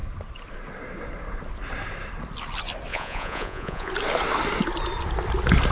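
Water gurgling and splashing beside a boat as a musky bait is drawn through a figure-eight with the rod tip in the water, with a few light knocks. It gets a little louder about three and a half seconds in.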